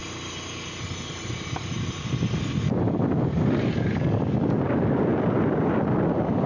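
Wind buffeting the microphone over the engine and road noise of a moving motor scooter. About three seconds in, a cut changes it to a denser, heavier rush of wind.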